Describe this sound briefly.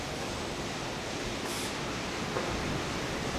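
Steady mechanical noise of a case-packing line running.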